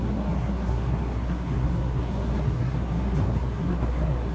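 Steady low rumble of a 12-inch gauge miniature railway train running along its track, heard from inside an open carriage.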